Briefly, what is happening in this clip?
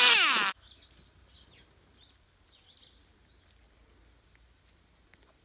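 A few light knocks.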